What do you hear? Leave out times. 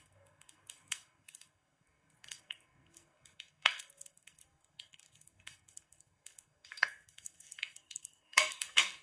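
Mustard seeds popping and spluttering in hot coconut oil in a small pan: irregular sharp pops over a faint sizzle.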